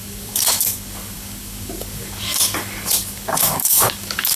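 Barber's hair-cutting scissors snipping through wet hair: a couple of quick snips about half a second in, a short pause, then a run of snips in quick succession through the second half.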